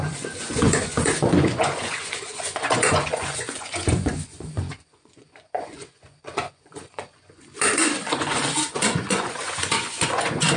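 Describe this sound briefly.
Dishes being washed by hand in a stainless steel sink: scrubbing, clinking of crockery and pots, and water splashing, in two long stretches. After these come a short loud clatter and a few scattered knocks.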